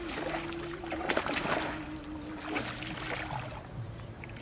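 Topwater frog lure being worked and splashing through reedy shallow water, with sharp splashes a little over a second in, over a steady high hiss.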